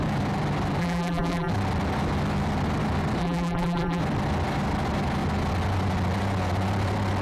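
Drone's motors and propellers humming steadily in flight, with a slight shift in the pitch of the low hum about halfway through.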